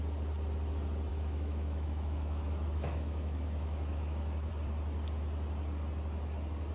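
Sri Lanka Railways class S13 diesel multiple unit running along beside a platform: a loud, steady low rumble of the running gear, with the knock of a wheel that has a flat spot. A single sharp clank comes about three seconds in.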